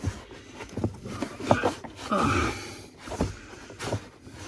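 Scattered light clicks and scrapes of a small Allen wrench against the throttle pedal's bolts and bracket, with a couple of short strained exhalations or grunts about two seconds in.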